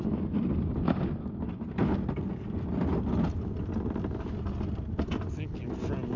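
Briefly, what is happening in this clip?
Casters of a loaded metal flatbed store cart rolling over wet concrete and asphalt: a steady rumble with irregular knocks and rattles.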